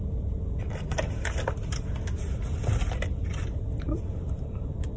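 Small clicks and rustles of makeup tools and containers being handled, bunched about a half to three and a half seconds in with one more click later. A steady low rumble of the car cabin runs under them.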